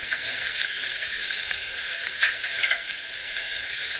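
Hamburger patties sizzling on a barbecue grill: a steady hiss with a few scattered pops and crackles.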